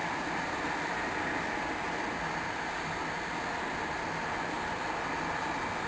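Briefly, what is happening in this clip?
InterCity train running along the line, heard from inside its last carriage: a steady rolling rumble of wheels on rail with a faint low hum underneath.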